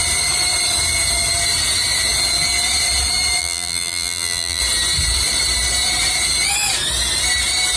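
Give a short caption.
Small toy quadcopter drone in flight.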